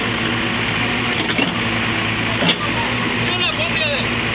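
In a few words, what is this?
diesel engine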